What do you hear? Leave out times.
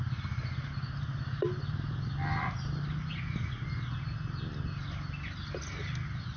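Outdoor rural ambience: faint bird chirps over a steady low hum.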